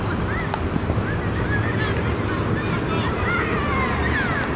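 Birds calling repeatedly in short, overlapping, arched cries over a steady low background noise, with a single sharp click about a second in.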